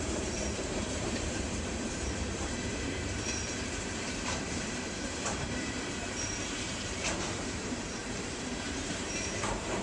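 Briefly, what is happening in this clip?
Freight train cars rolling slowly past: a steady rumble of steel wheels on rail.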